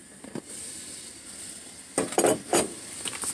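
Water at a rolling boil in a saucepan on a gas burner, a soft steady hiss. Over the second half come a few sharp clicks and knocks as the glass lid is lifted off the pot.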